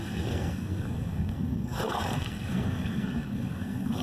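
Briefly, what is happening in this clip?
Small waves lapping softly at the water's edge in several brief washes.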